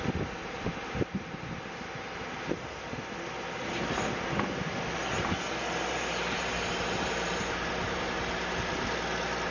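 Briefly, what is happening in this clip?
John Deere 310D backhoe's diesel engine running steadily under load as the hydraulic boom and bucket are worked.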